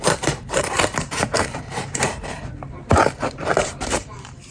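Scissors snipping through corrugated cardboard: a quick run of short, crisp cuts, several a second, with a few louder snips about a second in and near the end.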